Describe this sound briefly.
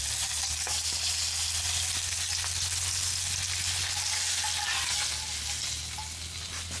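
Food frying in hot oil in a pan: a continuous sizzle with stirring.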